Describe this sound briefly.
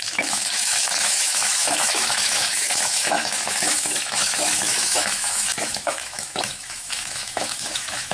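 Ginger, garlic and curry leaves frying in hot coconut oil in an earthen clay pot (manchatti), sizzling while a spatula stirs them and scrapes and taps against the pot.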